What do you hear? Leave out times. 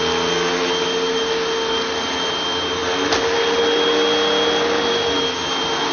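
Upright bagless vacuum cleaner running steadily while pushed over carpet, its brushroll engaged: a constant motor whine at one fixed pitch with a thinner high whistle above it, and a couple of light clicks along the way.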